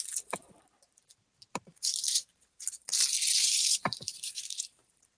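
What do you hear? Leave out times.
A pack of cigarettes being opened by hand: plastic wrapping and paper tearing and crinkling in several short bursts, with small clicks and taps between them.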